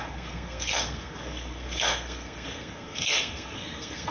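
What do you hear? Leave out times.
Kitchen knife chopping green vegetable stalks on a plastic cutting board.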